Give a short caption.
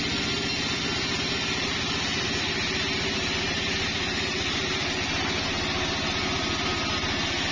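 Band sawmill running steadily while ripping a sengon slab into battens.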